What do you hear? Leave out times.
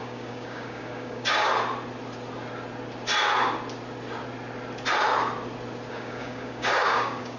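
A man breathing hard in time with 40 kg kettlebell swings.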